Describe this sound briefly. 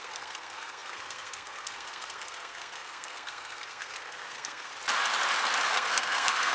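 Model train running on its track, a steady whirring rush of wheels and motors. It fades as the train draws away.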